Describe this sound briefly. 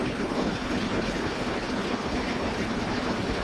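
Wire EDM machine cutting: a steady, unbroken rushing hiss of the dielectric water flushing around the wire at the cut.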